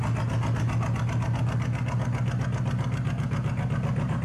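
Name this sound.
boat engine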